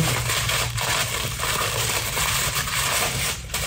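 White paper wrapping crinkling and rustling in irregular bursts as it is unwrapped by hand.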